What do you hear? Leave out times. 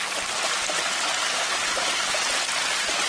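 Steady flow of shallow water in a stone moat, dotted with many small splashes and drips as a Samoyed's paws wade through it.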